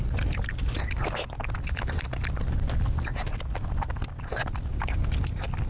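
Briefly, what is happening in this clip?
Close-miked ASMR eating of fresh fruit (watermelon, dragon fruit, grapes): bites and chewing heard as a dense run of quick crunches and clicks.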